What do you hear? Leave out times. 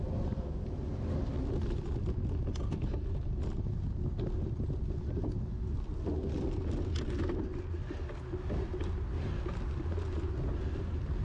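Wind rushing across the microphone while a bicycle is ridden hard off-road, with scattered clicks and rattles from the bike over rough ground.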